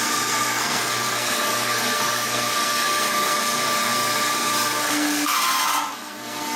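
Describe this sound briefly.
Electric hydraulic pump of a shop-built hydraulic press running steadily with a held hum while the ram presses a mold closed.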